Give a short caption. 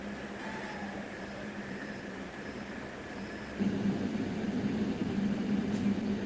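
Steady rumble and low hum inside a train locomotive's cab.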